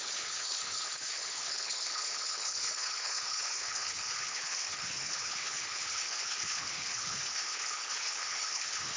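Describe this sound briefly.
Water rushing over a small rocky waterfall in a shallow stream: a steady hiss.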